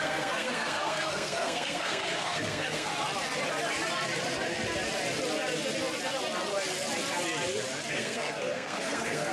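Indistinct chatter of several people talking at once in a room, with no clear words standing out.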